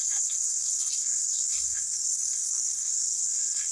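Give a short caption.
Steady, high-pitched chorus of forest insects.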